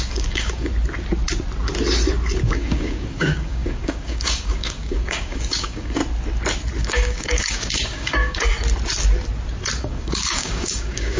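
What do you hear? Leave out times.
Close-up chewing and crunching of prawns, with the shells being torn and bitten: many small, sharp, irregular crackles and clicks.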